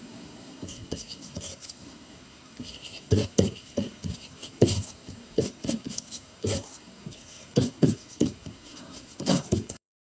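Pen writing on paper: quiet, irregular scratching strokes, sparse at first and coming thick and fast from about three seconds in.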